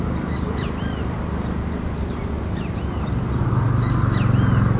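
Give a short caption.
Birds calling.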